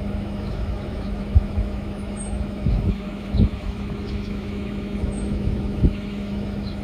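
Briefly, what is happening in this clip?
Outdoor seaside ambience: wind rumbling on the microphone in uneven low gusts over a steady low hum, with a few faint high chirps.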